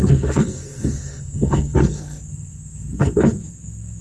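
Brake pedal of a Nissan Armada being pumped from inside the cab: three dull knocks about a second and a half apart, each a quick double knock as the pedal goes down and comes back up, building line pressure for a brake bleed.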